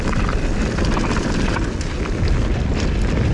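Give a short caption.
Mountain bike riding down a dirt and gravel trail: a steady, loud rumble of tyres on the ground and wind on the microphone, with frequent rattles and clicks from the bike over rough ground.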